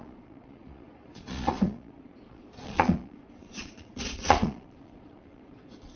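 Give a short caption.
Chef's knife cutting vegetables on a wooden cutting board. First come slow, separate cuts through an onion.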